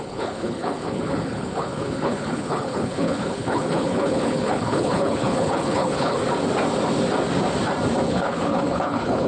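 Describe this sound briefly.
WD Austerity 2-8-0 steam locomotive No. 90733 running slowly into the station.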